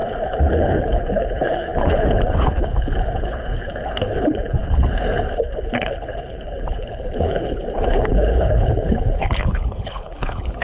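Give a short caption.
Muffled sloshing and gurgling of water around a submerged action camera during snorkeling, in irregular surges.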